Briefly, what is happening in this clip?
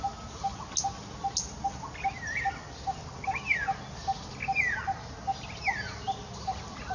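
Bird calls.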